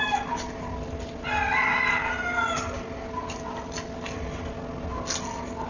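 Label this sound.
rooster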